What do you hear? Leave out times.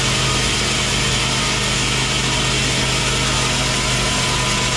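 Sawmill band saw cutting a large teak log on a moving carriage: a steady mechanical hum with the hiss of the blade through the wood.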